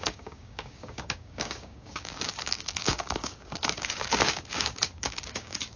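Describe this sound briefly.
Crinkling and rustling of plastic packaging as it is handled and unwrapped, a padded plastic bag and thin clear plastic card sleeves, in several bursts with short pauses between.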